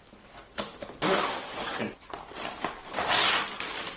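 A bagged monopod being slid out of its cardboard box: cardboard scraping and plastic bag rustling in several loud swishes, starting about a second in and loudest just past three seconds.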